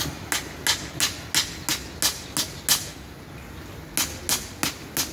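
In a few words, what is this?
hammer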